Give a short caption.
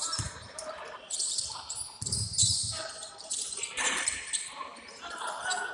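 Basketball game: a ball being dribbled on a wooden court, with shoes squeaking and voices calling out, echoing in a large sports hall.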